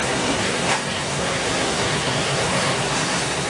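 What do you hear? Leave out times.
Steady, loud hiss and hum of candy-making machinery running.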